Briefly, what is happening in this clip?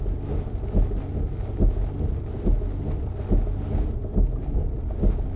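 Inside a car driving through cyclone rain and wind: a steady engine and road rumble, with rain and wind noise on top.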